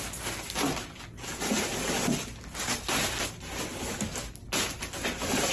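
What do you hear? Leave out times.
Plastic poly mailer bags crinkling and rustling in irregular bursts as they are tossed onto a bed.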